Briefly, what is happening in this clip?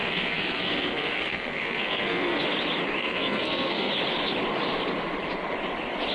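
Hurricane-force wind and driving rain: a loud, steady rushing noise with gusts that surge and ease.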